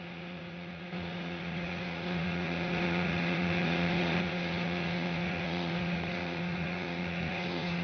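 Small speedboat's outboard motor running at speed, a steady drone that holds one pitch, with a hiss of wind and spray. It fades in at the start.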